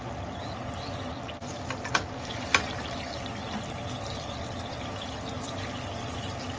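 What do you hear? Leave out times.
Dark sauce simmering and reducing in a frying pan.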